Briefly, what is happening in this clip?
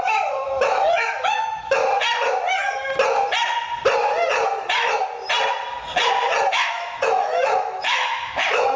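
A hound and a poodle howling and barking together without pause, their wavering howls overlapping. It is their response to the owner's cell phone missed-call alert.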